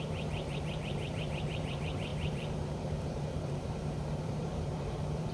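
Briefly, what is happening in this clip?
A steady low hum and rumble with one droning tone.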